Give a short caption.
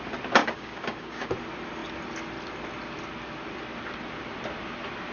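Milk poured from a measuring cup into a blender jar packed with ice cream, with a few light knocks and clatters of the cup against the jar.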